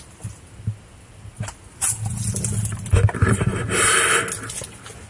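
Footsteps scuffing on dirt and loose stones close by, with scattered knocks, a sharp knock about halfway in and a short rustle just after.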